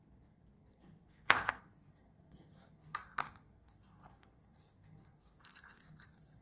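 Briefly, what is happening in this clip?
Thin plastic kit parts being snapped out of their sprue sheets and handled: scattered snaps and rustles.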